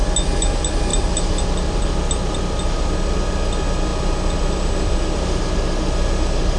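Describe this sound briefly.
Heavy-haul transport machinery running steadily under the load of a 10 MW regulating transformer: a low, even hum with a few steady tones.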